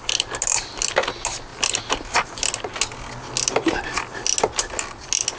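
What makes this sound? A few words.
ratchet wrench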